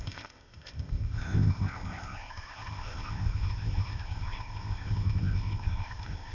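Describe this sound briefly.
Wind buffeting the camera microphone.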